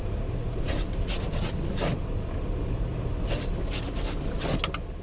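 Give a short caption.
Steady low rumble of a vehicle driving on a snow-covered road, heard from inside the cabin, with scattered short clicks and knocks.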